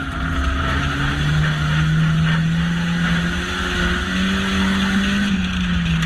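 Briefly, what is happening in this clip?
Banger racing car's engine heard from inside its stripped cabin, its note rising and falling as it drives round the track, with sharp knocks and rattles from the bodyshell.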